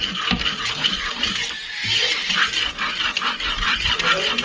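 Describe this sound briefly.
Wooden spoon stirring pancake mix and water in a mixing bowl: fast, continuous scraping and tapping of the spoon against the bowl as the batter is mixed.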